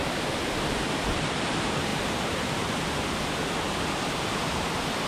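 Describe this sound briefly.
Gooseberry River waterfall pouring over rock ledges, heard close up as a loud, steady rush of falling water.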